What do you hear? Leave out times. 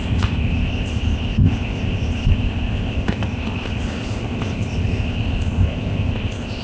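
A steady, high-pitched chorus of calling animals runs over a low outdoor rumble.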